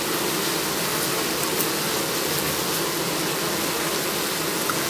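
Honey bees buzzing in a steady hum, a crowd of them gathered at a drop of honey, over a faint hiss. There are two faint short high peeps, one about five seconds in and one near the end.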